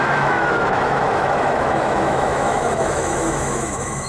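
Lathe running at high speed with a polished acrylic pen blank spinning on the mandrel, a steady mechanical noise with a low hum that fades near the end.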